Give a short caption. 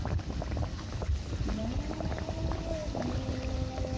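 Hot oil sizzling and crackling steadily around pakwan dough sticks deep-frying in a metal karahi.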